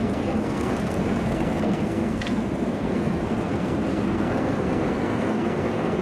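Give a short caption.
Steady, loud rumble of a heavy vehicle in motion.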